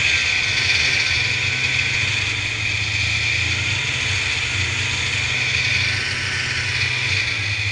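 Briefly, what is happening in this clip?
Snowmobile engine running steadily while the sled rides along a snow trail.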